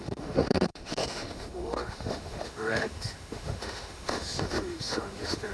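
A man's voice talking indistinctly, with faint clicks from a screwdriver turning screws in a plastic seat panel.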